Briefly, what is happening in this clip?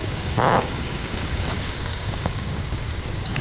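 Onions and green chillies frying in oil in a large aluminium pot over a wood fire: a steady sizzle with many small pops and crackles.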